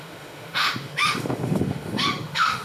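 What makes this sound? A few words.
dog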